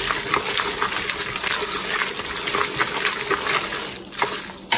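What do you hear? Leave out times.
Wooden spoon stirring pasta through tomato sauce and melted butter in a stainless steel pot.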